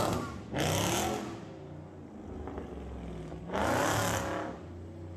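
Dodge Charger Scat Pack's 6.4-litre HEMI V8 with the mufflers deleted, revved loud: two quick blips at the start and another about three and a half seconds in, dropping back to a steady idle in between.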